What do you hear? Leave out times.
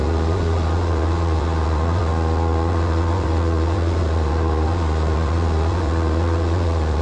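Cessna 172's piston engine and propeller running steadily at takeoff power through the takeoff roll and climb-out, heard from inside the cockpit: a loud, even drone with a deep hum.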